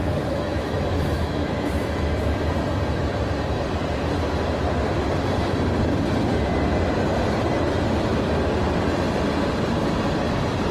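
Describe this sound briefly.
Freight cars of a Norfolk Southern manifest train rolling past at speed: a loud, steady rumble and clatter of steel wheels on the rails.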